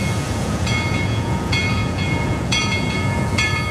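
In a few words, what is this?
steam locomotive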